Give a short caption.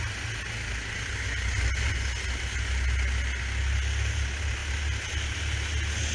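Racing kart's engine running continuously at speed, heard from a camera mounted on the kart, along with steady wind and tyre noise.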